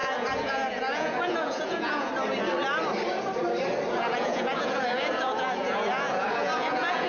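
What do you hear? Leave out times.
Overlapping chatter of several people talking at once, too tangled to make out any one voice.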